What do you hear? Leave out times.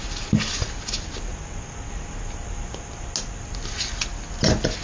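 A few short plastic clicks and creaks from a squeeze bottle being squeezed to dispense resin into a plastic cup.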